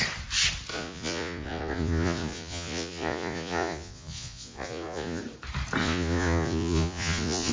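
French bulldog puppies play-wrestling, making short, irregular dog vocal sounds on and off.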